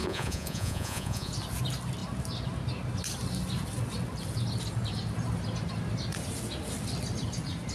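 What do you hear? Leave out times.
Hand pruning shears snipping off Golden Duranta shoot tips.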